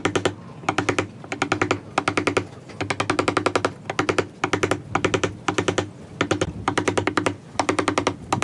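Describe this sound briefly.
Steel woodworking chisel driven into hardwood with quick, light blows.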